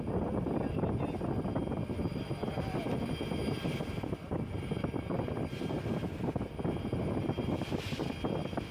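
Boat under way: its engine runs in a steady drone, mixed with water rushing past the hull.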